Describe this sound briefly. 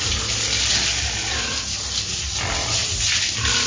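Piglets grunting and squealing at intervals while a spray of water hisses and splashes over them and the pen floor.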